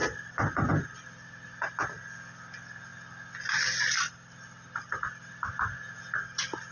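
Knocks and light clinks of a hand tool working cement, with one short scrape about three and a half seconds in, as cement is laid where a utility box will be fixed.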